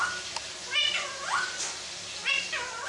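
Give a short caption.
Rose-ringed parakeet mimicking a cat's meow.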